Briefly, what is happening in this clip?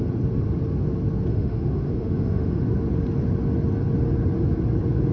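Steady low roar of a jet airliner's cabin on approach: engine and airflow noise heard from a seat over the wing.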